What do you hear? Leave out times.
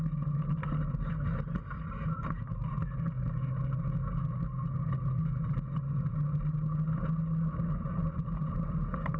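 Onboard sound of a small home-built electric Power Racing Series car driving on asphalt. The motor and drivetrain give a steady whine whose pitch dips and rises a few times with the car's speed through the corners, over road and wind noise.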